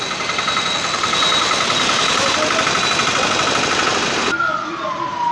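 Vehicle siren sounding over traffic noise: a fast, pulsing warble, then, after an abrupt change about four and a half seconds in, a single long tone falling steadily in pitch.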